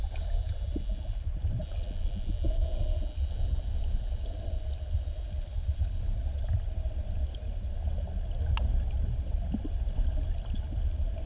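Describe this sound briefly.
Underwater sound around swimming bottlenose dolphins: a steady low rumble of water moving against the camera, with a faint steady hum and a few faint sharp clicks scattered through it.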